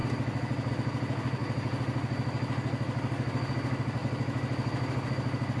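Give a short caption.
Yamaha G2 golf cart's gas engine idling steadily, with a low even hum.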